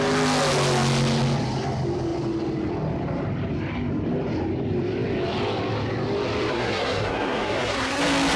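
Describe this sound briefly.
Engines of IMCA Modified dirt-track race cars running at racing speed as the cars circle the track.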